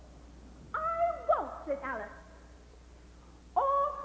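Soprano voice in short, swooping vocal phrases with falling pitch slides, one about a second in and another starting near the end, with quiet pauses between.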